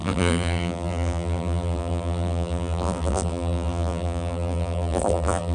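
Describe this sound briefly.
Small handling noises from unpacking a plastic HO scale model locomotive: light rustles and clicks.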